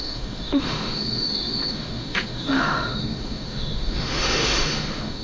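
Crickets chirping steadily in a high, pulsing trill, with several short close sounds over them, the loudest right at the start, and a breathy rush about four and a half seconds in.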